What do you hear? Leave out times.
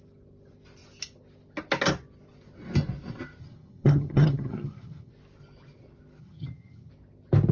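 Cast-iron side housings of a Mazda RX-8's 13B rotary engine being handled and shifted on a workbench: a series of metal clunks and knocks.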